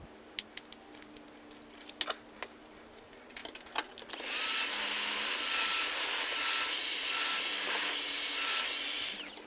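A small handheld power tool runs for about five seconds, grinding against the steel armature shaft. Before it starts there are a few light clicks and knocks of parts being handled.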